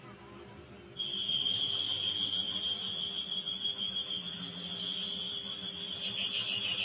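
Lathe turning a truck crankshaft journal. About half a second in, the cutting tool sets up a steady high-pitched squeal, which stops near the end. Under it runs the lathe's steady low hum.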